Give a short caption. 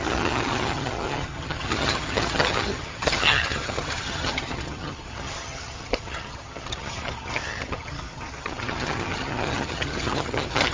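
Mountain bike rolling fast down a dirt trail: tyres running over gravel and rock, with the bike rattling and knocking over bumps.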